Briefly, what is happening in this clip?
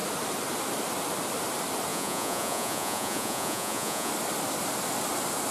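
Steady rush of a cascading waterfall: water pouring over stepped rock ledges into pools and a stream.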